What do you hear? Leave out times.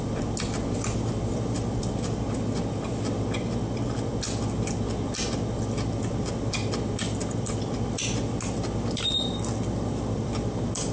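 A person eating with chopsticks: scattered sharp clicks of chopsticks against plates and bowls, and chewing, over a steady low hum.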